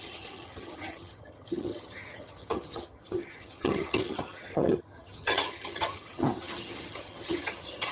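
Aluminium cooking pots being washed by hand at a tap: rubbing and scraping, with several sharp clanks of metal as the pots are handled and set down, the loudest in the middle.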